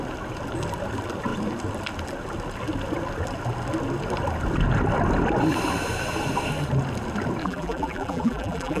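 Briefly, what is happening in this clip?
Scuba diver's regulator breathing underwater.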